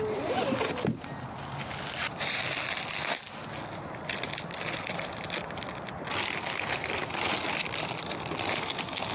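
Clear plastic wrapping crinkling and crackling as a boxed item is unwrapped by hand, with one sharp knock about a second in.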